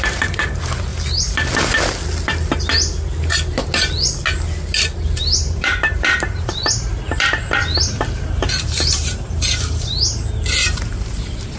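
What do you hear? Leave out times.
Steel mason's trowel tapping and scraping as hollow clay bricks are bedded into wet mortar: an irregular run of sharp clicks and knocks, some with a short metallic ring.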